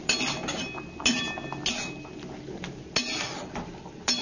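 Flat metal spatula stirring in an aluminium kadai, knocking and scraping against the pan about five times, several strikes ringing briefly.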